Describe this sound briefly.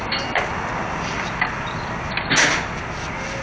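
Steady outdoor background hiss with a few sharp knocks.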